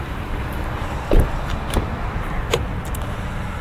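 A vehicle door shutting with one solid thump a little over a second in, followed by a faint click later on.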